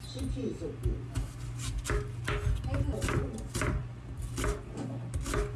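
Knife slicing an onion on a wooden cutting board: about seven sharp taps of the blade on the board, starting about two seconds in and coming every half second to a second, over a low steady hum.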